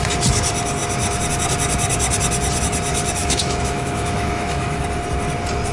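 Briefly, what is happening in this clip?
Colored pencil shading on paper.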